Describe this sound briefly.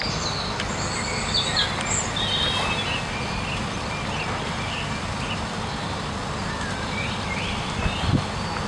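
Riverside ambience.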